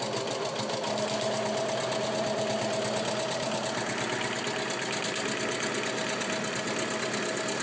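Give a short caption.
Electric sewing machine running steadily.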